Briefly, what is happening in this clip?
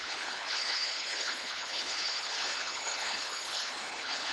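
Flatcars of a freight train rolling past: a steady rumble and hiss of steel wheels on rail, with brief high-pitched wheel squeals now and then.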